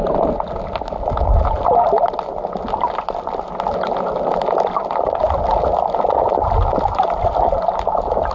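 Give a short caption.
Sea water gurgling and sloshing around a snorkeler's camera.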